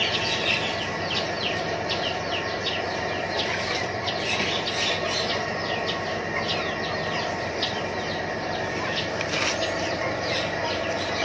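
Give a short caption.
Outdoor ambience of birds chirping and calling again and again, over a steady background hum.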